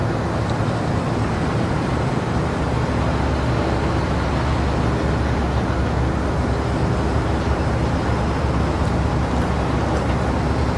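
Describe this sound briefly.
Steady low rumble of traffic noise.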